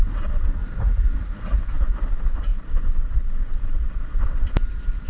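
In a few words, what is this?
cable scraping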